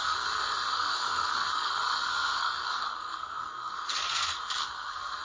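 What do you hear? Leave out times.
HO-scale slot car's tiny electric motor and gears whining steadily as it laps the plastic track, louder and softer as it speeds up and slows down, with a few sharp clicks along the way. The car is one the owner finds not very smooth and in need of work.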